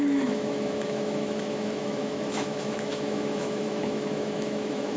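Steady low electrical hum in the room, with a short hummed voice sound right at the start. Faint soft clicks and squishes come from fingers picking food off a plate during hand-eating.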